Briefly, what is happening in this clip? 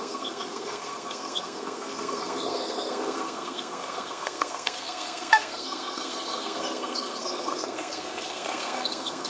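Eurasian coots calling.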